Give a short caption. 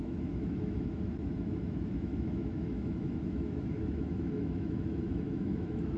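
Cabin noise of a Boeing 737-900ER, a steady low rumble from its CFM56-7B engines at idle while the jet holds on the runway before takeoff.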